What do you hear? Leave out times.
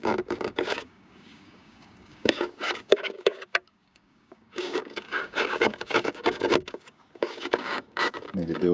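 Plastic dashboard trim of a Holden VS Commodore being worked loose by hand: rubbing and scraping with many sharp clicks, coming in bursts with short pauses.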